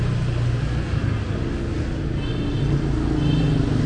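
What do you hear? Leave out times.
Street traffic passing.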